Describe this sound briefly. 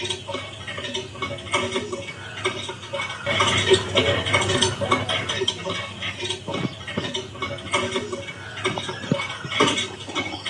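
Miniature toy hand pump worked by hand, its handle giving a rapid, irregular clicking and rattling.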